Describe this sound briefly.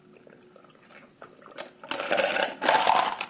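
A person drinking from a glass jar of an iced drink: soft mouth clicks.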